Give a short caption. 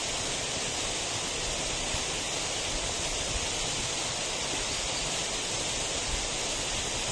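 Steady, even outdoor hiss with no distinct events, the kind left by wind or distant running water.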